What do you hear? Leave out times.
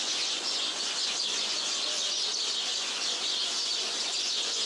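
A flock of sparrows chirping together as they settle into trees to roost for the night, many short calls overlapping into one continuous chatter.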